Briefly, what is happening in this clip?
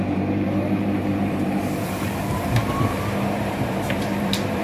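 Hoover front-loading washing machine running during a suds-lock, with a steady low motor or pump hum and water sloshing in the drum.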